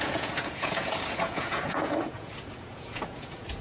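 Light handling noise: soft rustling and a few small clicks as paper and a plastic-sleeved spiral binder are moved about, with the sharpest click about two seconds in.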